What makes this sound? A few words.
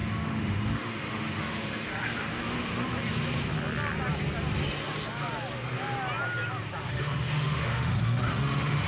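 truck engine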